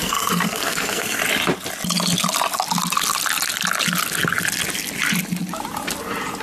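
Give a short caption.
Crockery and cutlery clinking and knocking as plates are handled and set down.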